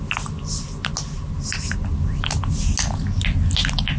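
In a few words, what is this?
face massage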